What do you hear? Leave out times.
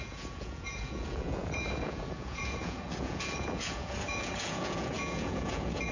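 A train approaches and passes.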